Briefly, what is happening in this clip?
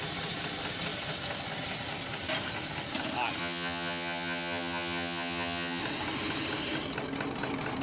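Steady loud steam hiss from a homemade wood-fired vertical boiler's steam blower, which drives a strong draft of air through the firebox.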